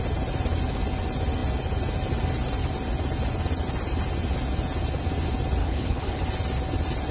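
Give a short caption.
Helicopter in flight: a steady drone of rotor and engine, heaviest in the low end.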